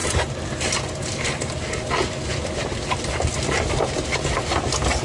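A rolled diamond-painting canvas being handled and rolled the other way: scattered light crinkles, rustles and small taps.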